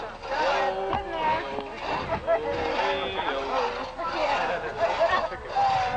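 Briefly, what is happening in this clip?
Two-man crosscut saw being pulled back and forth through a log, rasping in a steady rhythm of strokes, with children's voices calling over it.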